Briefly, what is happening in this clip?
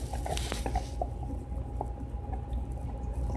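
A dog chewing and gnawing on a hard Indestructibone chew bone, her teeth making irregular sharp clicks and scrapes against it, over a faint steady hum.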